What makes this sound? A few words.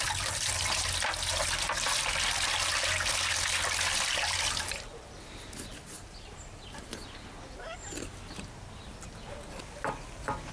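liquid pouring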